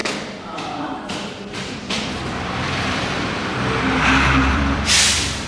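Street traffic: a motor vehicle's low engine rumble building up through the second half, with a short, loud hiss near the end.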